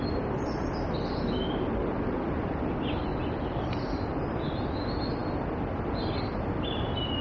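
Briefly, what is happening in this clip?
A small songbird singing short, high, varied phrases over a steady outdoor rush of background noise.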